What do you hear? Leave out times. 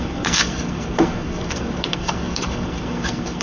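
Hands handling a phone and its packaging: scattered light clicks and taps.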